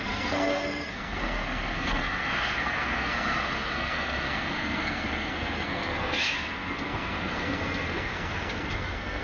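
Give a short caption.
Level-crossing warning bell ringing steadily while a diesel railcar approaches and rolls over the crossing.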